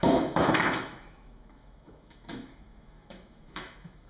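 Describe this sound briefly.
Clatter of toy kitchen things handled by a small child.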